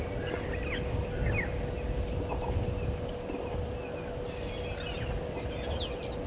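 Small birds calling in many short chirps and quick up-and-down notes, over a low rumble and a steady faint hum.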